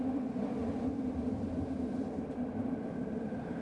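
Linear-motor subway train of the Nanakuma Line running through a tunnel, heard from inside the passenger car: a steady, loud rumble with a low hum.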